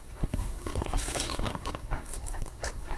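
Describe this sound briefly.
Close-miked eating sounds from a person's mouth: chewing and biting through mouthfuls of boiled egg, fried rice and spiced chicken, with many small irregular clicks and smacks.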